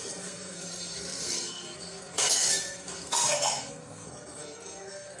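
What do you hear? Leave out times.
Kitchen clatter of metal cookware and utensils.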